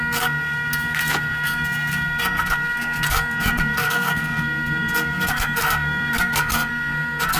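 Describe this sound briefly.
Stick (arc) welding on thin sheet steel: the electrode arc crackling and popping irregularly, over a steady high electrical whine and a low hum.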